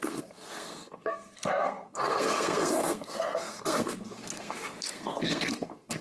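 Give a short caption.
Eating sounds over a bowl of seaweed soup: a spoon clinking and scraping against the bowl.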